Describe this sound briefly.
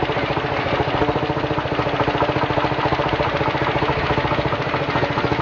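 Lanz Bulldog tractor's single-cylinder two-stroke hot-bulb engine running with a rapid, even beat.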